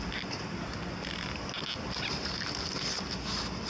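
Cardboard packing on a solar panel crinkling and knocking as it is lifted and handled, a handful of short clicks and crackles over a steady high-pitched background hiss.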